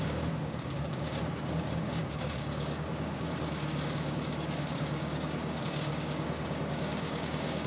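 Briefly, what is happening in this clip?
Ford 641 Workmaster tractor's four-cylinder engine running steadily.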